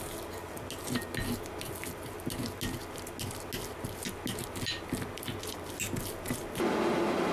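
A metal fork and spoon scraping and clicking against a ceramic bowl while they work soft mentaiko roe, with sharp irregular taps and a soft wet squish. About six and a half seconds in, this gives way to a steady low hum with hiss.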